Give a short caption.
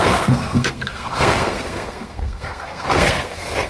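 Woven plastic tarpaulin rustling and crackling in repeated swells as it is pulled back and folded off a stack of dry brush.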